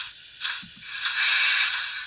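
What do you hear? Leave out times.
Steam locomotive sound from a model's DCC sound decoder (Wheeltappers narrow-gauge steam file) through a small speaker.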